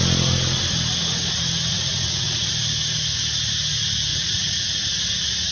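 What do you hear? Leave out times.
Steady insect chorus, an even high-pitched buzz, over a low steady hum.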